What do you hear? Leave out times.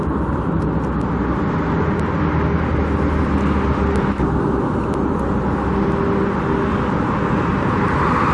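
Steady road traffic, with vehicles passing and the noise swelling several times.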